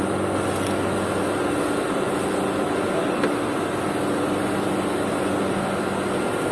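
Steady low mechanical hum over a constant background rush, with one short click about three and a half seconds in.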